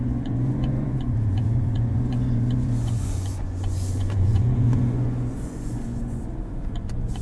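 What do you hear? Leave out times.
The 3.0 L Duramax inline-six turbo diesel of a 2021 Chevrolet Silverado 1500, heard from inside the cab, pulling hard under acceleration, its pitch climbing and dropping back in steps as the automatic shifts up.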